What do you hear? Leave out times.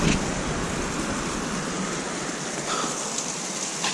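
Steady hiss of ocean surf, with a few sharp knocks.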